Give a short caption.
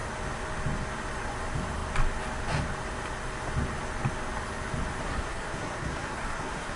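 Brushless motor driven slowly by a VESC-based controller during hall sensor detection: a faint steady whine over a low uneven rumble.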